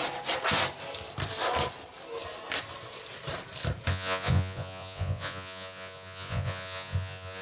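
Hands mixing and squeezing crumbly pastry dough of flour, butter and egg in a plastic bowl: irregular soft knocks and thuds of the bowl shifting on the counter, with the loudest thud about four seconds in.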